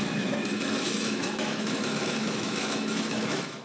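Electric grater's motor running under load as a whole red beet is pushed through its drum, a steady hum with shredding noise. A sharp knock about one and a half seconds in, and the motor winds down and stops near the end.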